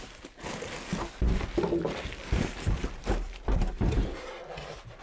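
Plastic wrapping crinkling and polystyrene foam packing pieces being handled and pulled off a sewing machine. Irregular small knocks run through it, with two heavier thumps about one and three and a half seconds in.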